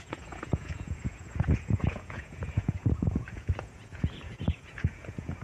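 Footsteps on a dirt track strewn with dry palm fronds and twigs: a series of soft, irregularly spaced thuds and crunches.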